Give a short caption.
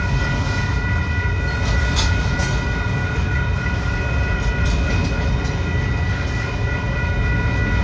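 Double-stack container freight train rolling past: a steady low rumble of wheels on rail, with steady high-pitched squealing tones over it and a few brief, louder clatters.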